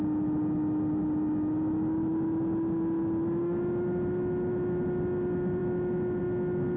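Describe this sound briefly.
Small RC flying wing's electric motor and propeller running with a steady whine over a rushing noise.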